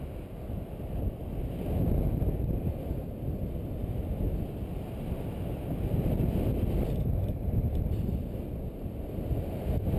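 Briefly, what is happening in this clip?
Wind rushing over the microphone of a camera on a paraglider in flight.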